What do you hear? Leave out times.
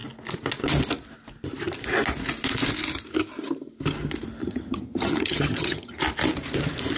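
Packing tape being ripped and peeled off a cardboard shipping box, with the cardboard flaps tearing and crinkling under the hands.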